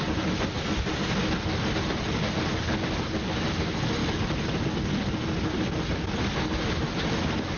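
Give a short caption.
SR Merchant Navy class three-cylinder steam locomotive 35028 Clan Line working a train, heard close up from the leading window: loud continuous exhaust and running noise with a steady low hum.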